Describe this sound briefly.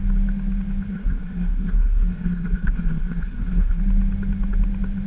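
Cockpit noise of an Airbus A320 taxiing: a steady droning hum with an uneven low rumble from the engines at idle and the aircraft rolling over the concrete.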